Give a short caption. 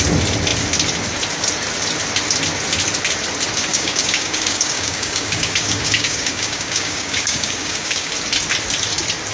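Steady rain falling in a thunderstorm.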